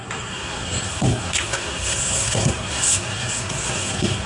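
A few dull knocks and a sharper click as a red painted wooden stool is handled and set on the floor.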